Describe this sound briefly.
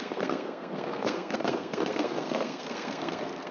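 Many fireworks and firecrackers going off at once in a dense, unbroken crackle of bangs and pops.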